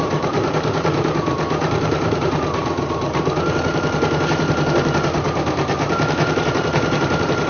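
CNY portable computerized embroidery machine stitching at speed on its test run after repair: a fast, even needle clatter with a motor whine that dips and steps back up several times.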